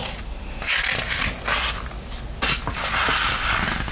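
Pages of a picture book being handled and turned: a sharp paper flick about a second in, a few light ticks, then a longer rustle of pages sliding against each other near the end.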